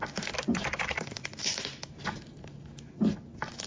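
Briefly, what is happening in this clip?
Thick pink slime being poked, pressed and folded by hand in a plastic tub, giving sticky crackles and small pops in irregular bursts.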